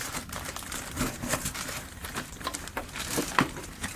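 Plastic air-column cushion packaging crinkling faintly as a boxed unit is slid out of it, an irregular run of small crackles.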